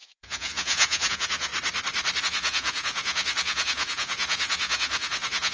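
A short click, then rapid, even scrubbing strokes, about ten a second, like a bristle brush working up lather.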